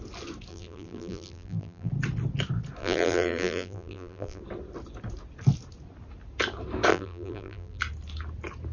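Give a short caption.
Close-miked mukbang eating sounds: chewing with wet mouth clicks and lip smacks as rice and pork are eaten by hand, with a few longer wet, noisy stretches.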